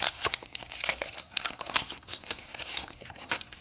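Wax-paper wrapper of a 1989 Topps trading-card pack crinkling and tearing as it is pulled open by hand. It makes a dense run of crackles that stops shortly before the end.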